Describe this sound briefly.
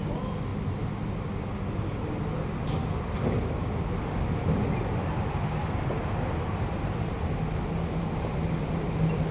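Kawasaki-CRRC Sifang C151A metro train standing at the platform with its doors open: a steady hum from its running equipment under the general noise of a crowded platform, with faint passenger voices.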